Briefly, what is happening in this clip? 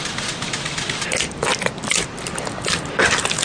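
Wet flour dough being mixed by hand in a bowl: soft crackling.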